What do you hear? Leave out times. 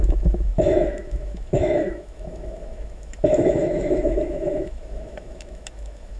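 Underwater sound heard through a camera held below the surface.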